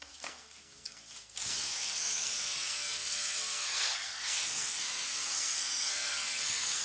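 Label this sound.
rotary hammer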